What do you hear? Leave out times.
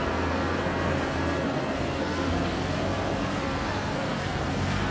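Diesel double-decker buses idling and pulling away at a stop amid passing traffic, with tyres hissing on the wet road and a low engine drone.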